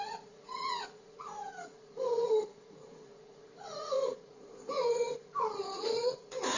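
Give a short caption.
Dachshund puppy whining and 'talking' in a run of about nine short moaning calls that bend up and down in pitch, begging for a bone.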